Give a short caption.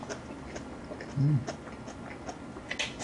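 Slurping Chapagetti black-bean instant noodles from a paper cup.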